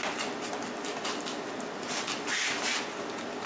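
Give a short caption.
Knife slicing along the top of a large fish's backbone from head toward tail.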